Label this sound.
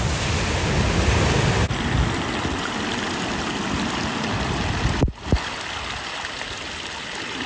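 surf and traffic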